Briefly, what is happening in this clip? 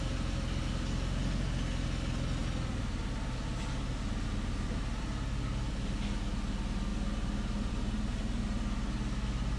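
Forklift engine running steadily at low revs.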